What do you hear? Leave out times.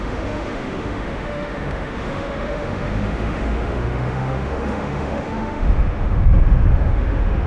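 Steady outdoor background noise, like distant traffic.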